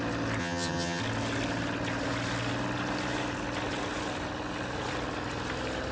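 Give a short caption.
Steady hum of a boat engine running.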